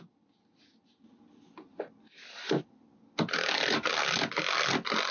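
Small magnetic balls clicking sharply together a couple of times, then about two seconds of dense rattling and scraping as a mass of the balls is moved at once.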